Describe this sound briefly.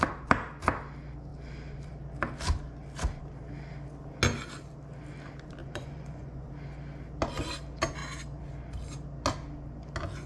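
Chef's knife dicing an onion on a bamboo cutting board.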